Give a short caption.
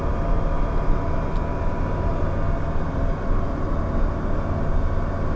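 Bristell NG5 light aircraft's engine and propeller droning steadily, heard inside the cockpit.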